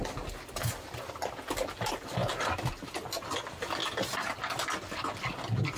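Several dogs eating dry kibble from plastic bowls: faint, irregular small crunches and clicks of food and bowls.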